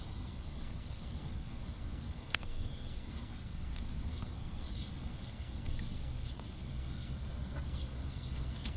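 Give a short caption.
Outdoor ambience: birds chirping here and there over a steady low background noise.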